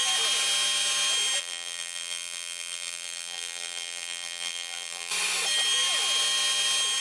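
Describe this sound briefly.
C-Beam-based CNC router milling a pocket in a metal block.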